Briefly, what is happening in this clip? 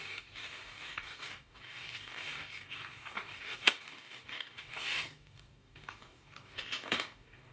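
Clear plastic packaging crinkling and rustling as it is pulled open by hand.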